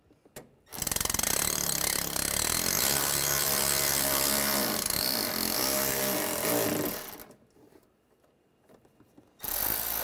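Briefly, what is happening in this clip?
Cordless electric ratchet running in bursts as it drives bolts in.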